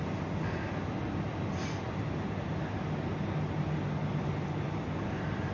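Steady low mechanical hum and rumble, with a faint brief rustle about two seconds in.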